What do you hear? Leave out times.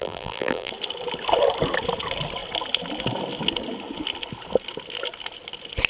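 Sharp clicks from a Drift HD Ghost action camera taking still images while it records video, in its underwater housing.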